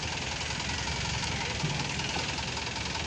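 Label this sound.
truck engine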